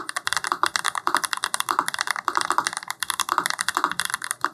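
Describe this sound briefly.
Custom mechanical keyboard fitted with lubed Ashkeebs Amethyst tactile switches (long-pole POM stems), typed on fast and continuously.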